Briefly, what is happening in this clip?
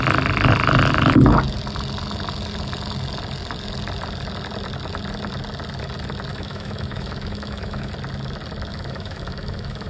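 Hot water poured into a stainless-steel mug, with handling noise that fits the marshmallow's plastic wrapper.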